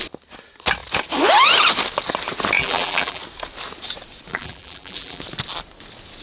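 A sharp click about half a second in, then a zipper pulled open along a long nylon carry bag, its pitch rising over under a second. Rustling and light clicks of the tent pole being handled follow.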